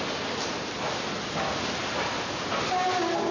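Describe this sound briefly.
Steady hiss of room noise in a church, with faint footsteps and shuffling as people move about, and a few brief murmured voices.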